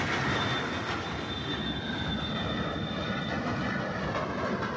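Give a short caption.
Steel deck plates of a pontoon bridge rattling and clanking as a car drives over them. The noise is loud and continuous.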